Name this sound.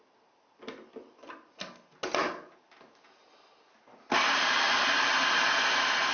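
food processor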